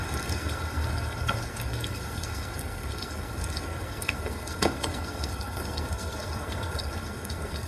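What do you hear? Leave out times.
Oil sizzling and crackling steadily in a cast iron frying pan as food fries, over a low hum.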